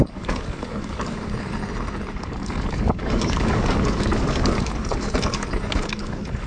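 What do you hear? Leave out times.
Mountain bike riding down a rough dirt trail: a steady rumble from the tyres rolling over ground, with many sharp knocks and rattles as the bike hits stones and roots. The loudness rises and falls throughout.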